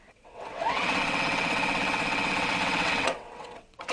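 Juki sewing machine stitching a straight seam: the motor winds up over about half a second, runs at a fast, even stitch rate for a little over two seconds, then stops.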